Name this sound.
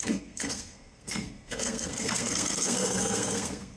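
sewing machine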